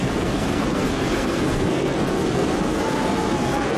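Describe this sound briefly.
Outboard-powered center-console boats running fast, their engines and hull spray blending with the surf and wind noise into a steady rush.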